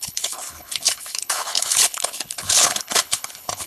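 A baseball card pack wrapper being crinkled and torn open by hand, with irregular crackling that is loudest about two and three seconds in.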